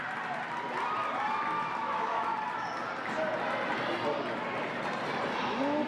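Echoing indoor futsal game: players and spectators calling out over the general hall noise, with thuds of the ball being kicked and bounced on the court.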